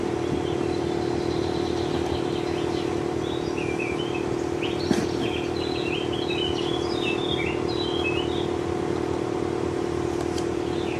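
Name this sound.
hum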